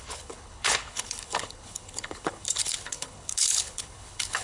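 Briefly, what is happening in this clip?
Irregular sharp knocks and cracks of sticks and pieces of wood being handled and broken, about a dozen separate strokes with short gaps.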